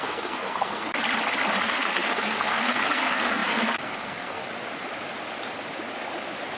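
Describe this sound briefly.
Fast-flowing river rushing over shallow rapids, a steady roar of water.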